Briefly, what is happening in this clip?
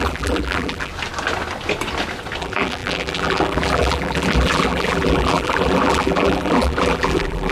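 Soapy wash water pouring and sloshing out of a Scrubba wash bag into a sink.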